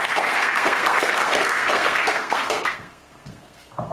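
Audience applauding, dense clapping that dies away about two and a half seconds in. The rest is much quieter, apart from a brief faint sound near the end.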